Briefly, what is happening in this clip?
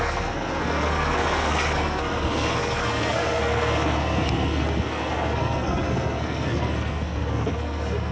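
A vehicle engine idling steadily.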